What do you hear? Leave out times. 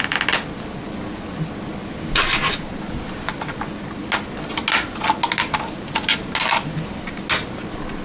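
Small 3D-printed plastic parts clicking and scraping as they are handled and worked on a printed kit card, in scattered light clicks with a few short scratchy scrapes.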